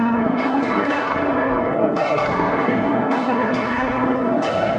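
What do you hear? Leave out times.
Orthodox monastery church bells ringing a continuous peal: several bells of different pitches are struck in quick succession, each left ringing on.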